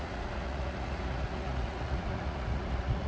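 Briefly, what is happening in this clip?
Cat log loader working at a log truck.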